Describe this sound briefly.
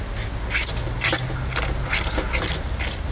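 A spoon scraping and clinking irregularly against a small cooking pot as scrambled eggs and bacon are stirred, over a steady low rumble.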